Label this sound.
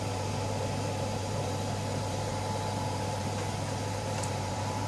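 hum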